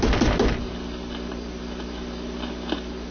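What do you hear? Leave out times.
An old suitcase record player's amplifier humming steadily through its speaker as it warms up.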